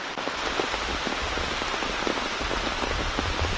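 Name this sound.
rain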